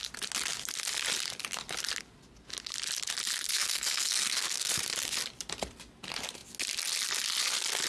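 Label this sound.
foil wrapper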